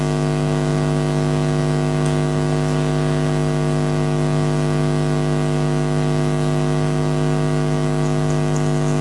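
A faint, steady electrical hum made of many evenly spaced overtones, unchanging throughout.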